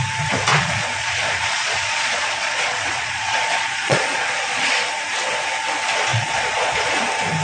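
Horizontal plastic-pellet mixer running, with a steady whine and a continuous hiss of plastic pellets moving through the machine at its discharge chute. A couple of sharp knocks come about a half and three and a half seconds in.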